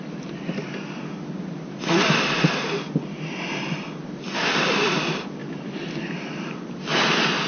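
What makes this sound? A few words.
blowing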